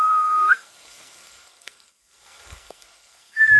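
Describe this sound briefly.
A person whistling two long held notes.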